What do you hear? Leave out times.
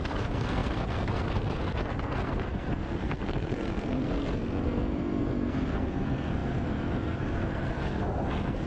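KTM dirt bike engine running under load, revving up and down through gear changes as the bike rides along.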